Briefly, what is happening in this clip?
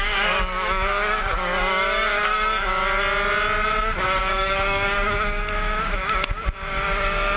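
80cc two-stroke shifter kart engine at racing speed, revving hard up through the gears: the pitch climbs and drops back at each upshift.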